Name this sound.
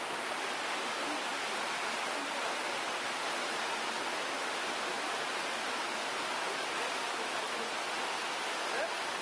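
river rapids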